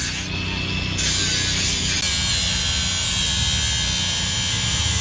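Power tool running with a steady electric buzz.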